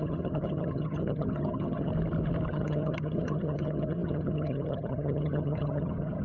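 Muffled underwater sound picked up by a diver's camera: a dense low rumble with a steady low hum, and scattered faint clicks.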